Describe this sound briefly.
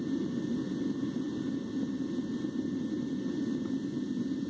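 Backyard metal-casting furnace's burner and air blower running steadily: a deep, even rushing noise with a faint high whine above it.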